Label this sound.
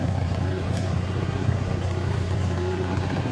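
tractor engine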